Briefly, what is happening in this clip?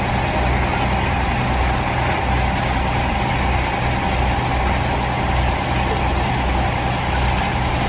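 Fire engine's diesel engine running steadily at the scene, driving its pump, with a low pulsing drone and a steady whine over it.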